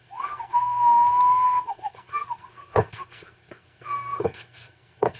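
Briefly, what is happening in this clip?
A person whistling.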